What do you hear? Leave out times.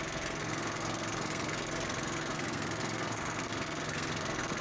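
Outrigger boat's engine running steadily under way, a loud drone with many steady tones over a hiss.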